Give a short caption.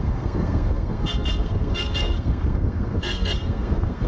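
Wind buffeting a microphone on the outside of a moving car, a steady low rumble.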